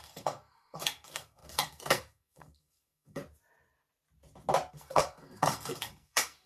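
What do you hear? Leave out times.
Plastic sport-stacking cups clacking and tapping on the stacking mat as they are rapidly upstacked and downstacked. The sound comes in two quick runs of sharp clicks.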